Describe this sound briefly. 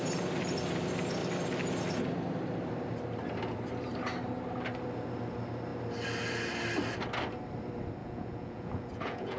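Cotton module builder running with a steady engine and hydraulic drone as seed cotton is dumped in and packed by the tramper.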